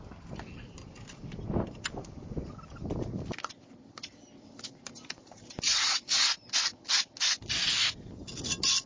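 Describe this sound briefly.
Steel notched trowel scraping tile adhesive across a concrete slab.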